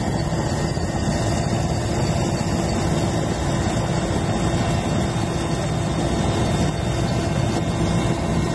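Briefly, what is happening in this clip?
Helicopter engines and main rotor running steadily, heard from inside the cabin: a loud, continuous drone with a steady hum.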